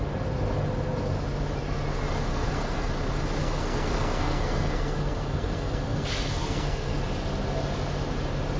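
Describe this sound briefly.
Inside a city bus under way: its engine and road noise as a steady low hum.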